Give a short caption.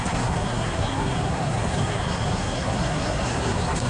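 Steady low outdoor background noise.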